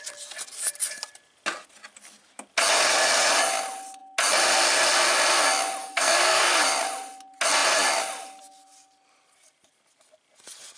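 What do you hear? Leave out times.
Strip of sandpaper pulled back and forth around the steel shaft of a Briggs & Stratton electric starter, cleaning up the shaft for its pinion gear.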